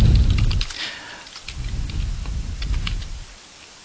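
Typing on a computer keyboard: a quick, uneven run of keystrokes that thins out near the end, over a low rumble that comes and goes.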